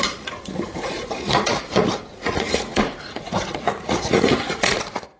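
A black plastic panel, its rivets drilled out, is worked loose from a utility vehicle's metal frame. It gives irregular scraping and rubbing with scattered sharp clicks and knocks, which stop shortly before the end.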